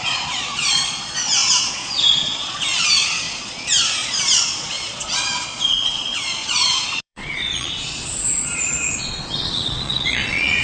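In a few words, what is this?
songbird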